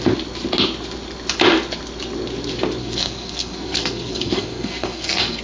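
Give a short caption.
Pembroke Welsh Corgi gnawing and tearing meat off a raw buffalo rib bone: irregular wet chewing with sharp clicks and cracks of teeth on bone, several of them loud.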